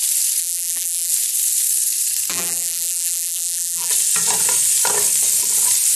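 Diced onion and red and green bell pepper sizzling in olive oil in a metal pot with a steady hiss. A wooden spoon stirs and scrapes against the pot a few times in the second half.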